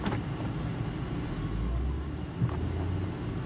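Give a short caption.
A car driving along a road: a steady low rumble of engine and road noise, with a few faint knocks.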